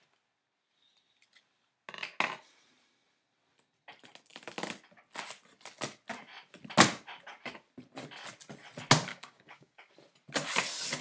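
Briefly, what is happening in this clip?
Packing tape on a large cardboard box being cut and the box flaps pulled open.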